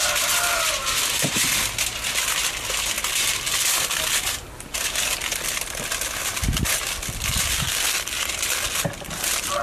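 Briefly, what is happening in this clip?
Aluminium foil crinkling and crackling as a food parcel is folded and pressed by hand.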